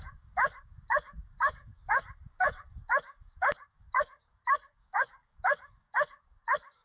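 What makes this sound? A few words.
dog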